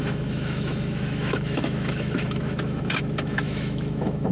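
Steady low hum of a car running, heard from inside the cabin, with a few sharp clicks and rattles of small objects being handled, and a short low sound near the end.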